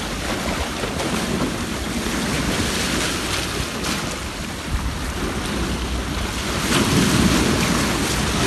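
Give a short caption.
Sea waves breaking and washing over shoreline rocks, with wind buffeting the microphone.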